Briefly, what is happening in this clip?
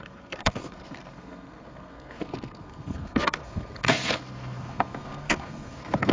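Handling noises from a vintage record player and its case: scattered clicks and knocks.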